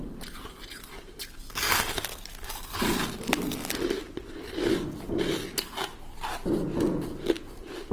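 A person biting into and chewing a block of crunchy purple frozen ice, with crisp crunches and cracks coming about once a second.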